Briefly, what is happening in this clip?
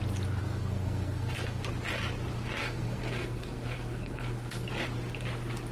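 A person chewing close to the microphone, eating jengkol stew and kerupuk crackers by hand, with scattered short crunches and mouth clicks over a steady low hum.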